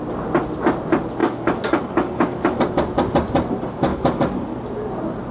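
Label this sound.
taps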